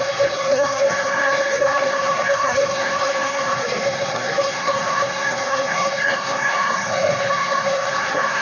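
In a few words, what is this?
bubble machine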